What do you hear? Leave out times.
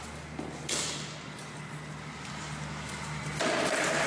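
Rattan swords cracking against shields and armour in SCA heavy combat sparring.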